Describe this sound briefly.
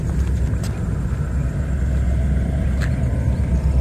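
Steady low outdoor rumble.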